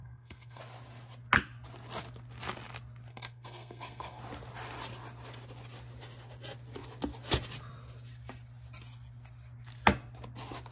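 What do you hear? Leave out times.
Unboxing handling noise: a cardboard box and its packing being torn open, plastic wrap crinkling, and several sharp knocks as the box and lid are handled and set down.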